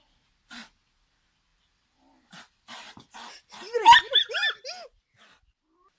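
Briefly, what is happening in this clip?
Kitten hissing defensively at a dog in a few short bursts.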